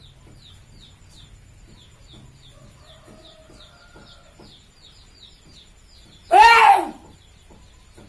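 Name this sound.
bird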